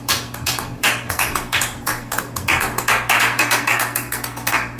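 A few people clapping their hands after the sermon closes: sharp, uneven claps that grow denser about a second in.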